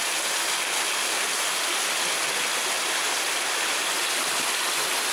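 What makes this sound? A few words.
stream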